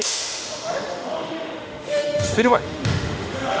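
Court sounds from an indoor basketball game: a sudden hiss near the start that fades over about a second, then a short shout and a couple of thumps.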